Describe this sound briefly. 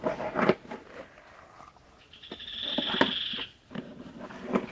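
A few knocks and clatters of containers being handled.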